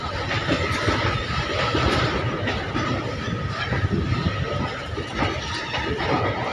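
Loaded freight wagons of a goods train rolling past at steady speed: a continuous rumble of wheels on rail with an irregular clatter as the wheels cross rail joints, and a thin steady whine above it.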